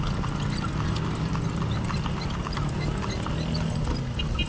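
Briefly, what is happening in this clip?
A kalesa horse's hooves clip-clopping on the street as it pulls the carriage, over a steady low rumble of the ride.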